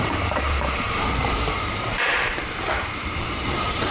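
Tomato stew bubbling and hissing steadily in a thin wok over high heat. A few light clicks and a short louder splash about two seconds in, as chopped bell peppers are tipped in.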